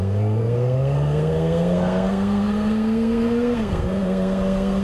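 Yamaha R6's 600cc inline-four engine pulling hard: the revs climb steadily for nearly four seconds, drop sharply at an upshift, then hold steady in the next gear.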